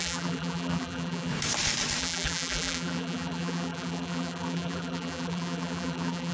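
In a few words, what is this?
welder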